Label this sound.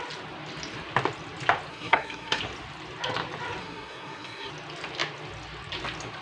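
food stirring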